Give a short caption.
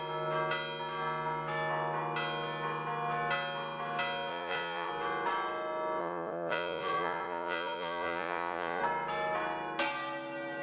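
Six church bells tuned in D (five cast by Picasso of Recco in 1905, one in 1977), rung by hand in the Ligurian 'a ducale' style. Rapid rhythmic strokes follow one another, and the bells' ringing overlaps.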